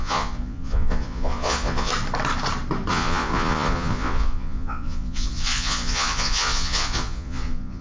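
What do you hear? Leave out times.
A cardboard hockey-card retail box being opened and its foil-wrapped card packs crinkling and tearing open, in an irregular run of rustles and rips.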